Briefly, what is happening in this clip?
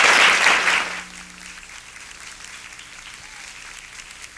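Audience applauding.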